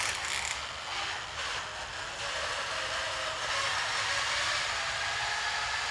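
Power drill running steadily while twisting strands of 8-gauge copper wire together, to tighten the twist for noise rejection.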